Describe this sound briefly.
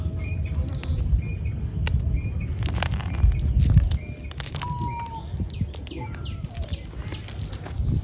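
Frequent sharp clicks and rustles as a cast net is pulled about and small fish are picked out of it on wet ground, with birds chirping faintly behind.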